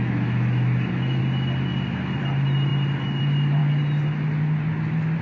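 A motor vehicle's engine running steadily, a low hum that rises slightly in pitch over the few seconds.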